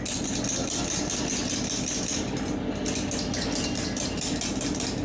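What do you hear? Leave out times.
Vegetable peeler scraping the skin off a raw potato in quick strokes.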